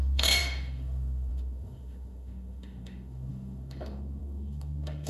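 Small plastic items set down and handled on a glass tabletop: one sharp clatter about half a second in, then a few faint clicks, over a low steady hum that drops in level about two seconds in.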